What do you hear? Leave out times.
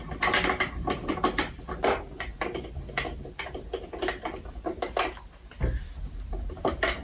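Small screws being set and turned in by hand with a screwdriver in the bottom panel of a Marantz TT451 turntable: faint, irregular clicks and ticks of the screwdriver and screws, with light handling of the case.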